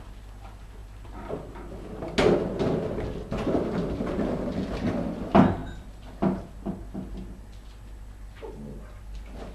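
Smooth collie puppies playing with an inflated balloon on a hard floor: several knocks and thumps, the loudest about two and a half and five and a half seconds in, with rubbing and scuffling between.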